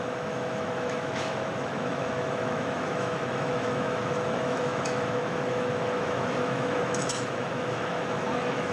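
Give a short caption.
Steady noise of a hot-glass studio's gas-fired furnace and glory-hole burners and their blowers running, with a steady hum and several light clinks of metal tools and glass.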